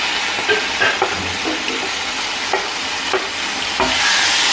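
Onions and freshly added chopped tomatoes sizzling in a hot kadai while a wooden spatula stirs them, knocking sharply against the pan about five times. The sizzle grows brighter near the end.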